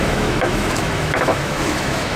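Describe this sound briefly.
Kitchen knife chopping sundae on a wooden cutting board.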